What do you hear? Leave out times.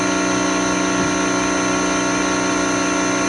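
Pressure washer running steadily, a constant machine hum with the hiss of its spray on a car wheel.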